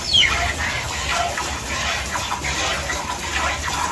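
Milk squirting in streams from a cow's teats into a steel bucket during hand-milking. A bird calls once about a third of a second in, a short note falling steeply in pitch.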